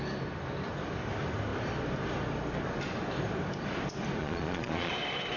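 Metal lathe and workshop machinery running steadily, with a few metal clicks midway as the tool post is set. About five seconds in, a steady high whine starts as the lathe turns the crankshaft in its chuck.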